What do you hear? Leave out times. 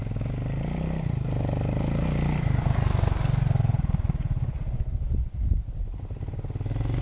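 Suzuki DR 650 single-cylinder four-stroke enduro motorcycle engine being revved and eased off again and again as it is ridden off-road.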